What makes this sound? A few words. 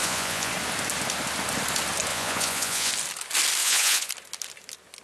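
fire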